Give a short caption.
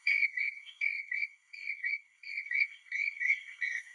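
African grey hornbill calling.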